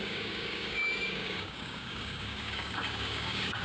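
A motor vehicle engine running steadily, with one short high beep about a second in.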